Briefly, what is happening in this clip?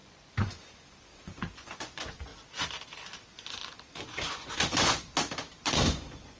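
RV cabinet doors and a shower door being opened and shut by hand.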